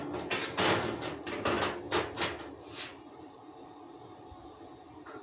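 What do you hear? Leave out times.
Motorcycle roller-chain door latch clanking and rattling against a metal door as the chain is dropped into place over the bolt.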